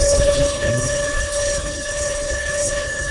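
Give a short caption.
Steady high-pitched electric whine from a scale RC crawler's electric motor and speed controller as it crawls slowly through a sandy hole.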